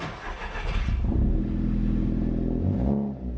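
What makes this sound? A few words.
car engine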